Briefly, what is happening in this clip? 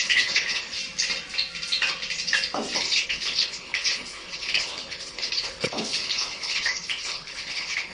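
Water running from a tap and splashing, starting suddenly.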